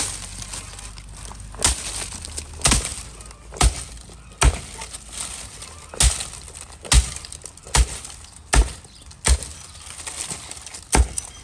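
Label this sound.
branches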